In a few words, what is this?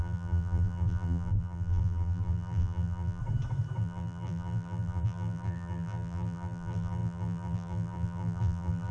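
model boat motor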